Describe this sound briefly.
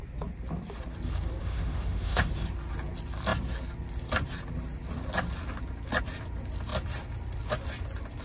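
Knife chopping vegetables on a wooden cutting board: irregular sharp knocks of the blade against the board.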